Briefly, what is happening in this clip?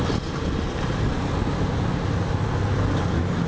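Yamaha XTZ 250 Ténéré's single-cylinder engine accelerating away from a stop.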